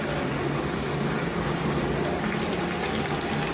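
Cooking oil heating in an aluminium pressure cooker over a stove burner: a steady low rumble, with faint crackles starting about two seconds in as the oil begins to sizzle.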